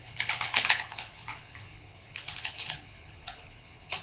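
Keystrokes on a computer keyboard in a few short bursts, typing a word correction into a document.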